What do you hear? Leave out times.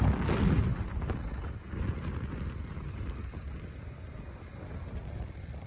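Wind buffeting the microphone during a fast zip-line descent, loud and dense.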